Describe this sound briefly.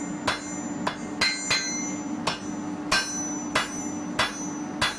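Blacksmith's hand hammer striking red-hot iron on an anvil.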